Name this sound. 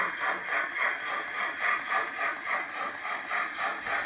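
model locomotive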